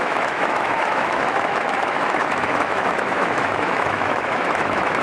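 Audience applauding, a dense, steady clapping with no break.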